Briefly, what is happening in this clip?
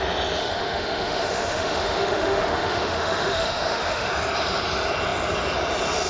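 Embraer ERJ regional jet's twin turbofan engines during landing and roll-out on the runway: a steady jet engine whine and rush.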